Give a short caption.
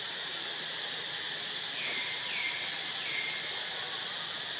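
Steady insect drone of a tropical forest.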